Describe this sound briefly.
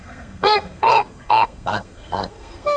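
Kholmogory goose honking: about ten loud, harsh honks, mostly in quick pairs.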